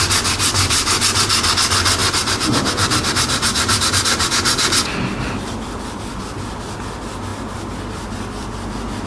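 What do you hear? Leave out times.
Wooden base of an antique coffee grinder being hand-sanded with sandpaper: a loud middle stretch of rapid, even back-and-forth scratching strokes. Before and after it, quieter, uneven rubbing of steel wool over the wood.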